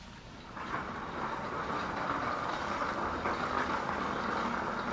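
Steady mechanical running noise that swells in about a second in and then holds.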